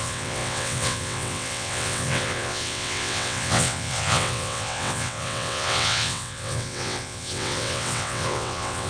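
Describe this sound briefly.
JR Forza 450 radio-controlled helicopter in flight: its rotor and motor run continuously, the sound swelling and fading as it banks and manoeuvres.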